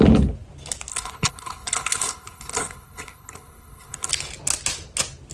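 Pokémon trading-card booster pack wrapper crinkling and rustling in the hands, with scattered short clicks. A sharp thump about a third of half a second in is the loudest sound.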